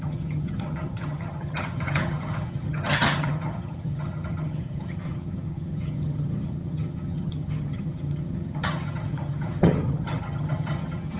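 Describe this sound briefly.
A horse working the latch of its wooden stable gate with its mouth: the metal latch and gate clack and knock now and then, about six sharp knocks spread out.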